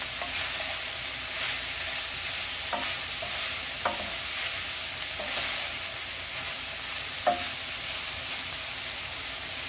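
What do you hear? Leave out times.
Bitter melon and ground beef sizzling in a hot frying pan.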